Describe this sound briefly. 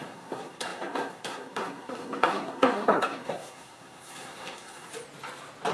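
Screwdriver and metal motor-mount hardware clicking and scraping against a sheet-metal blower housing as a furnace blower motor is fastened in place.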